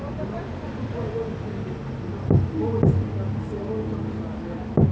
Soundscapes > Urban
Splott - Hollow Plastic Knocking Voices Cars - Splott Road
fieldrecording, splott